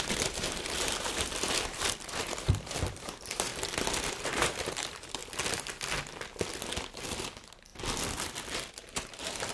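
Clear plastic bag crinkling and rustling continuously as it is handled and worked around a framed plaque, a dense run of small crackles with a brief lull about seven and a half seconds in.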